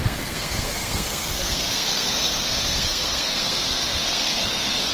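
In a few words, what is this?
stream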